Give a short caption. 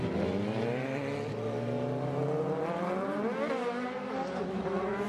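Sport motorcycle engines revving hard, their pitch sweeping up and down several times.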